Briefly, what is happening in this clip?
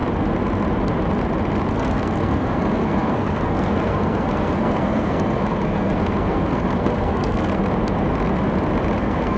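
Steady tyre and engine noise of a Subaru XV, heard from inside the cabin while cruising through a road tunnel.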